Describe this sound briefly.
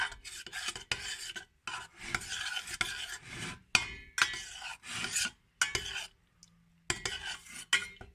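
Sauce being stirred in a stainless steel pot.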